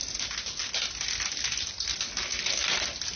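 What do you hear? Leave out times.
Light, irregular crinkling and crackling made up of many small clicks, like a rustle close to the microphone.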